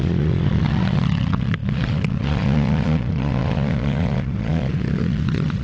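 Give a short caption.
Racing quad (ATV) engines running.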